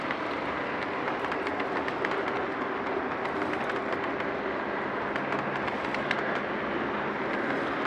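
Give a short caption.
O gauge model auto rack freight cars rolling past on three-rail track: a steady rolling rumble of metal wheels on the rails, with scattered faint clicks.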